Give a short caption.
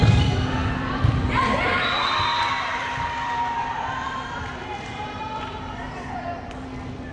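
Volleyball rally in a school gym: players and spectators calling out and cheering through the point.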